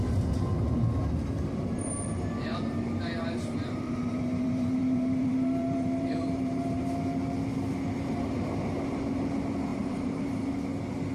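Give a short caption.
Inside a moving Siemens Avenio low-floor electric tram.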